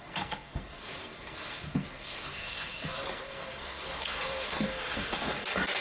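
Scattered light knocks and bumps of a person moving about a small boat's cabin, over a faint hiss that grows a little from about two seconds in.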